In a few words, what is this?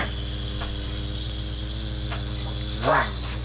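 snoring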